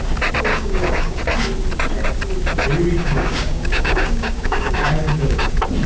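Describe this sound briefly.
Felt-tip marker scratching and squeaking across paper in many quick short strokes as a line of words is hand-written.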